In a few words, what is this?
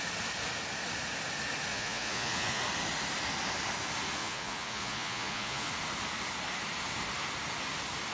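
jet engine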